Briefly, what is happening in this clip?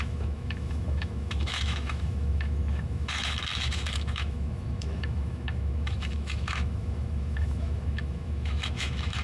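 Small metal Purdue Pegboard pins clinking and rattling as fingers pick through a pile of them, with irregular light clicks as pins are set one at a time into the board's holes.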